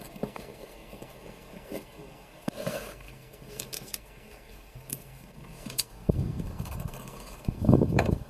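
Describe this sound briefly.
Scattered clicks, taps and light knocks of small wooden pieces and metal hand tools being handled on a tabletop.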